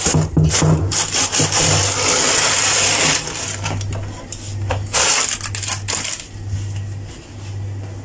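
Handling noises: a few sharp knocks about half a second in, then a rustling noise for about a second and a half, with a few more short scrapes later, over a steady low hum.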